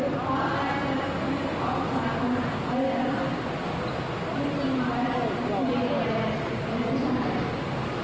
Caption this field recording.
Inside hall 16 of the Düsseldorf trade fair during the DRUPA. Soundwalk through the hall recording the sound of a product presentation in the overall fair ambience with interantional visitors. soundmap nrw - social ambiences and topographic field recordings